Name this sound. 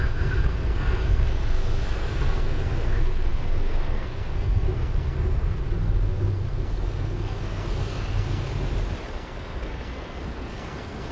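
wind noise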